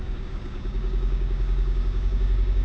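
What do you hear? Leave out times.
1988 Saab 900 Turbo's four-cylinder engine idling just after a hard start.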